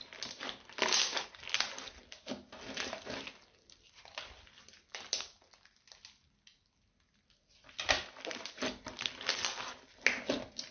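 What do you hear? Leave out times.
Hands squeezing and kneading bead-filled crunchy slime: dense crackling, popping and squishing in bursts, one handful after another.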